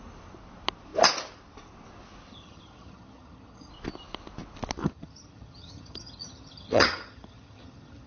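Two golf swings off a driving-range mat: a quick swish of the club through the ball about a second in, and again about six and a half seconds in. A few sharp clicks come in between.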